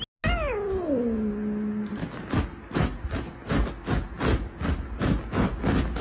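Orange tabby cat yowling: one call that slides down from high to a low, drawn-out growl, followed by a run of short sharp sounds about three a second.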